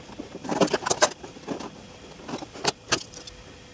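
A handful of light clicks and taps from a metal ruler and marking tool being handled against a carbon fibre boat hull while cut lines are measured. The taps come in small clusters, around a second in and again around three seconds in.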